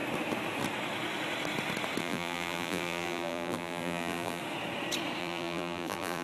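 Steady background hiss with scattered light clicks and ticks.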